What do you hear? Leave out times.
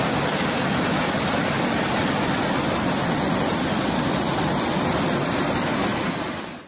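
Waterfall cascading over stepped rock ledges.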